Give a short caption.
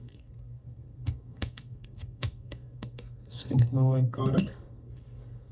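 Sharp, irregular metallic clicks from a padlock's lock core as the plug, with its key in, is worked against the pin stacks inside the cylinder housing; the pins are catching and keep the plug from sliding out.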